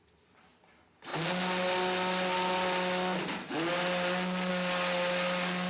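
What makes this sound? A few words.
hand blender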